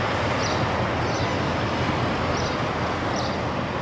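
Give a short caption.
Steady outdoor harbour ambience: an even hiss of wind and water, with a few short high chirps from small birds scattered through it.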